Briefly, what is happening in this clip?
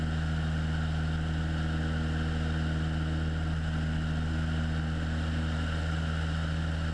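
Piper Colt's four-cylinder Lycoming O-235 engine and propeller running steadily in flight.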